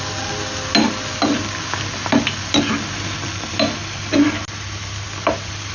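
Oil sizzling steadily as luqaimat dough balls deep-fry in a pan, with a utensil knocking against the pan about eight times as they are stirred and turned.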